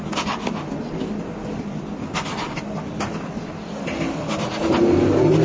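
Kitchen knife slicing an eggplant into rounds on a wooden cutting board: a string of soft cuts, each ending in a light tap of the blade on the board. Near the end a louder low humming sound swells for about a second and stops.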